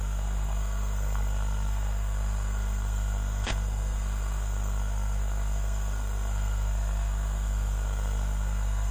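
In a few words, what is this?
click sound effect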